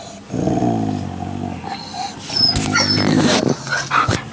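Dog growling low and drawn out, guarding its toy from another dog, followed by a few sharp knocks and rustles with brief high squeaks.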